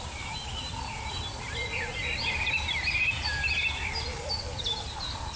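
Wild birds chirping and calling in woodland, a cluster of quick, high chirps about two to four seconds in. A faint, steady low rumble runs underneath.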